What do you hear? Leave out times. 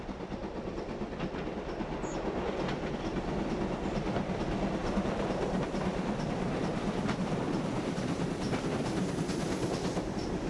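Steam locomotive hauling a freight train, approaching and passing close by.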